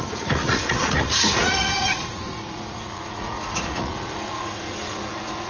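Electric Mack LR garbage truck with a New Way Sidewinder side-loader body at work: several clanks and knocks, a short burst of hiss about a second in with a brief rising whine, then a steady electric hum.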